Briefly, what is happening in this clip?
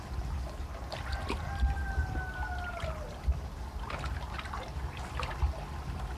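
Shallow pond water splashing and trickling in scattered short strokes as hands move through it inside a net enclosure.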